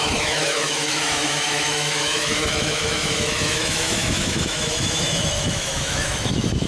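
Homebuilt H-frame quadcopter's electric motors and propellers whining at high pitch, several tones sagging and then climbing again with the throttle as it lifts off and flies away.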